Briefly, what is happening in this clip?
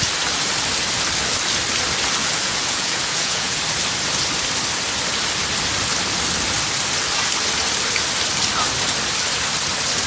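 Heavy rain falling steadily, with water pouring off a roof edge in streams.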